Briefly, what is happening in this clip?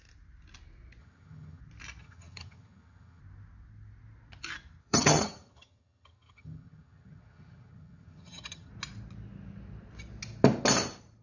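Small copper pieces cut from pipe being handled and worked with hand tools on a wooden workbench: scattered metallic clicks and clinks, with about four louder sharp sounds spread through.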